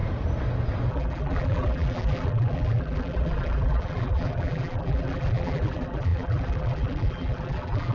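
Double-stack container well cars of a freight train rolling past: a steady, unbroken rumble of steel wheels on rail.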